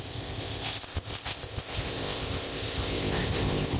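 Stick-welding arc crackling and hissing as a burning electrode lays weld on galvanized-iron pipe, sputtering and briefly breaking up about a second in before running steady again.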